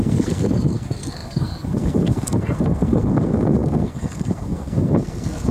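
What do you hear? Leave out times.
Wind buffeting the camera microphone out on open water: a loud, gusting low rumble that swells and dips.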